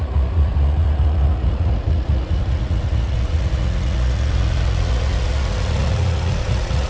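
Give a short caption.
Mitsubishi Lancer Evolution VIII's turbocharged 4G63 four-cylinder idling steadily, its earlier cold-start popping gone, as it warms toward operating temperature.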